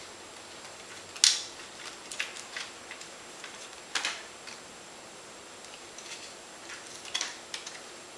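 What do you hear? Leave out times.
Scattered sharp clicks and light knocks of a laptop being put back together by hand: its plastic casing pressed into place, and small screws and a screwdriver picked up from and set down on a tiled table.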